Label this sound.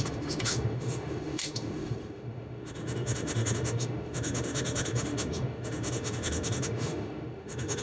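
marker pen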